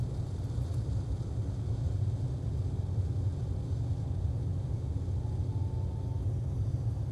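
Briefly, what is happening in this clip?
Jet airliner cabin noise during the climb just after takeoff: the engines give a loud, steady low rumble.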